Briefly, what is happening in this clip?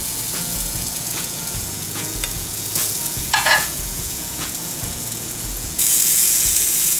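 Food sizzling in a frying pan.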